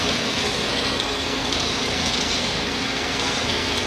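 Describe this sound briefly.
A steady machine hum runs throughout.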